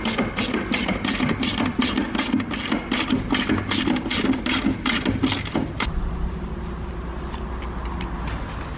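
Hand ratchet clicking steadily, about four clicks a second, as the battery hold-down nut is wound tight. The clicking stops suddenly about five and a half seconds in.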